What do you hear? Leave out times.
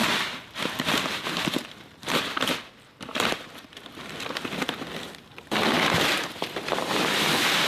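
Dry granules pouring out of bags into a plastic spreader hopper, a long rattling hiss in several separate pours, with bags crinkling and rustling between them.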